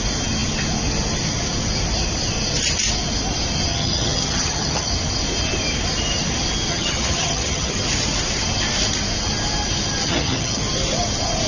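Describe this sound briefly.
Steady insect chorus: several constant high-pitched chirring tones over a low background hiss.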